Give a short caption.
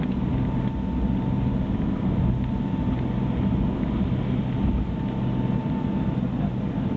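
Steady low rumble inside a jet airliner's cabin as it rolls along the runway after landing.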